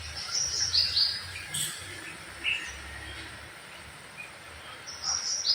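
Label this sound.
bird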